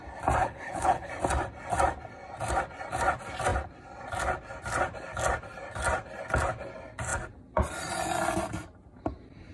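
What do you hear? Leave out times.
A chef's knife dicing celery on a bamboo cutting board.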